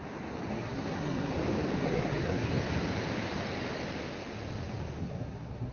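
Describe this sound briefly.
Sea waves breaking and washing up a steep shingle beach.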